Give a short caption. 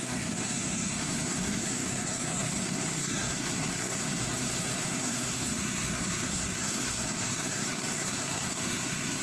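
The engine of a Woodland Mills HM122 portable band sawmill running steadily under load while the band blade cuts lengthwise through a log, with a steady high-pitched hiss from the blade.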